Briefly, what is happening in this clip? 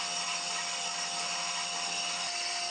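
Band saw running and cutting curves through a thick wooden block: a steady motor whine under the rasp of the blade in the wood.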